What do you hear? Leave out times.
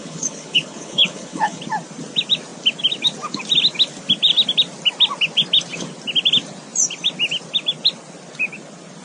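Newly hatched mallard ducklings peeping under the brooding hen.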